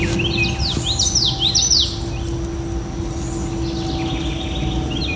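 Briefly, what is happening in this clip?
A songbird singing: two phrases of quick, repeated, high chirping notes.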